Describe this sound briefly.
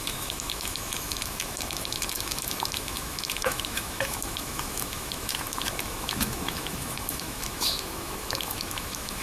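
Thick beef stew simmering in a small cast-iron Dutch oven: a dense patter of small pops and crackles.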